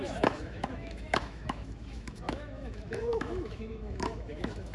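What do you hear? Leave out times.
Paddleball rally: a run of sharp cracks as the rubber ball is struck by wooden paddles and rebounds off the concrete wall.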